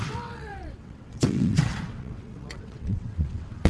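Black-powder muzzle-loading cannons firing blank charges one after another down the battery: a heavy blast about one and a half seconds in that rumbles on afterwards, and another sharp report near the end.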